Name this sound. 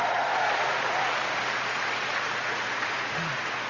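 applause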